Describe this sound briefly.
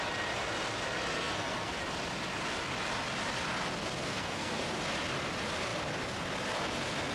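Southwest Boeing 737's jet engines running at takeoff power through the takeoff roll.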